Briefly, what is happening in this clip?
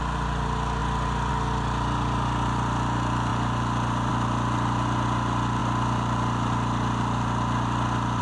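Pressure washer's small gas engine running steadily, driving the pump as it sucks antifreeze in through the intake hose to winterize the pump.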